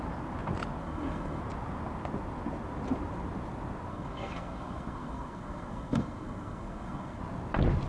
Berlin: Vermessungspunkt Friedelstraße / Maybachufer - Klangvermessung Kreuzkölln ::: 06.09.2010 ::: 00:47